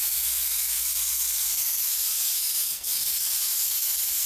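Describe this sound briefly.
Compressed-air gravity-feed spray gun spraying clear coat onto a car panel: a steady hiss of air and atomised paint.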